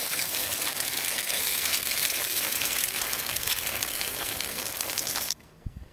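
Eggs frying in hot fat in a cast-iron skillet: a loud, steady sizzle with fine spitting crackles as a freshly cracked egg goes in. It cuts off suddenly near the end.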